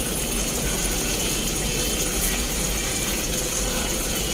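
Tomato-and-onion sarciado simmering in a frying pan with a little added water: a steady, even sizzle.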